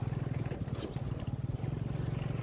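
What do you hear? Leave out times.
An engine running steadily with a constant low hum.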